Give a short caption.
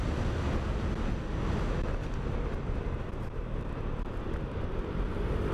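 Motor scooter under way: steady heavy wind rush on the microphone, with the engine's hum faintly rising and falling underneath.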